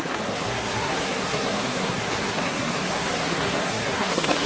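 Geothermal steam vent hissing and rushing steadily. Near the end the sound changes to hot mud gurgling with small pops.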